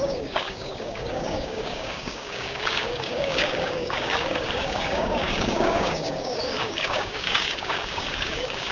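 Elephants splashing and sloshing water at a waterhole, with a few short bird calls and a steady wavering drone underneath.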